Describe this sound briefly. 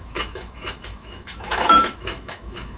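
Close chewing and wet mouth sounds of a person eating, made up of many small clicks and smacks.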